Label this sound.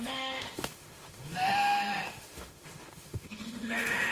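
sheep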